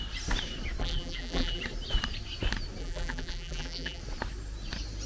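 Wild birds singing, a run of short repeated chirping notes followed by scattered chirps, over the steady footsteps of someone walking on a dirt forest path.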